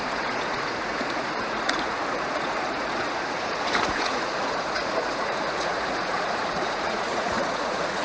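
Mountain creek running steadily, an even rush of water, with a few light clicks about every couple of seconds.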